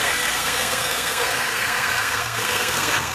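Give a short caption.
Small battery-powered saw running as it cuts through a birch log, in two long steady runs with a short pause between them.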